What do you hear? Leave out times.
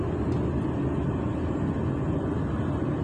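Steady engine and road noise of a truck driving at speed, heard inside the cab.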